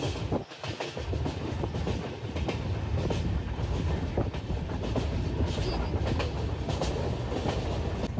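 Passenger train running, heard from an open carriage window: a steady rumble with the wheels clicking over the track. The low rumble grows stronger about half a second in and then holds.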